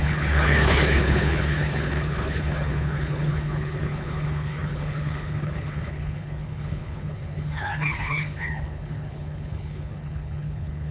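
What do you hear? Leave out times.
A steady low engine hum.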